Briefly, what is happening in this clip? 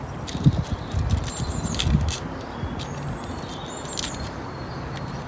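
Small birds chirping over a steady, faint outdoor hiss.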